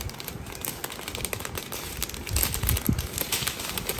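Small plastic packets of diamond-painting drills being handled, faint irregular crinkling of the plastic.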